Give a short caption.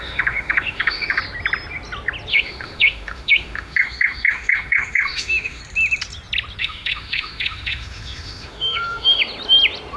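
Several songbirds singing, with repeated chirps and fast trills.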